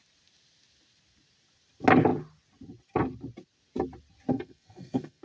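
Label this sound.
hammering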